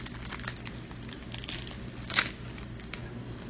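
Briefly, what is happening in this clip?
Foil trading-card booster pack wrapper crinkling, with cards rustling as they are handled: a steady run of small crackles.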